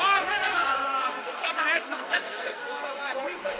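Several voices shouting and calling out across an outdoor football pitch during play, overlapping one another and quieter than close speech.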